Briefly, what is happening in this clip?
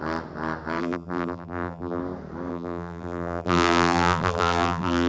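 Small off-road motorcycle engine running with a rhythmic pulsing.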